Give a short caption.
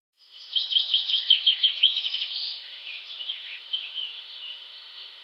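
Silence.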